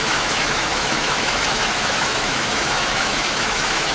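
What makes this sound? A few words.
rain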